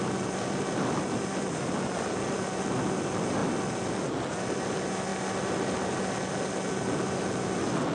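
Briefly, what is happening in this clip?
A small aircraft's propeller motor runs with a steady hum over wind rushing across the onboard microphone.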